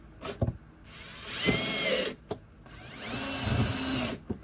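Power drill running in two bursts, its motor whine rising and then falling, driving screws through thin sheet metal into plywood. A couple of short knocks come before the first burst.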